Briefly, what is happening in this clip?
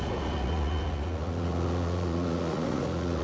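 Single-engine Cessna's piston engine and propeller heard from inside the cabin, running at low power on the touchdown.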